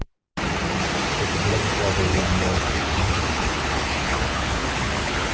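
Steady rain falling, an even hiss, which starts just under half a second in after a short burst of noise from a glitch transition.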